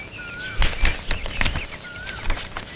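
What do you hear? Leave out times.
Paper rustling as a letter is handled and unfolded.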